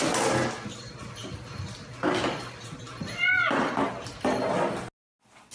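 A cat with a container stuck over its head thrashing against a wall, making several noisy bumps and scuffles, with one short meow about three seconds in. The sound stops abruptly about four and a half seconds in.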